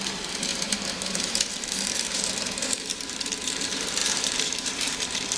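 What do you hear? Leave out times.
Small model tram running along a model railway layout's track: a continuous rattling hiss of wheels on rail.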